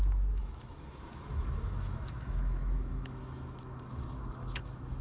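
A steady engine hum, with low wind rumble on the microphone that is loudest in the first second. A few faint clicks come and go.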